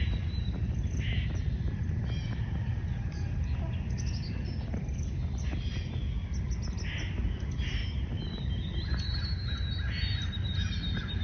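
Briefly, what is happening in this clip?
Outdoor morning ambience: wild birds chirping and calling.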